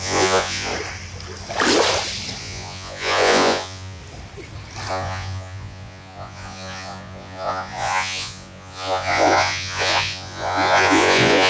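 Small waves lapping faintly at the lake's edge, in soft irregular swells that grow a little louder in the second half.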